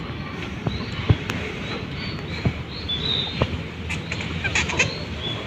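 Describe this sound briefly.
Small birds chirping in the background.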